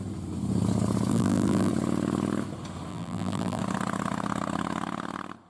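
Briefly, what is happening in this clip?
Motorcycle engine accelerating through the gears.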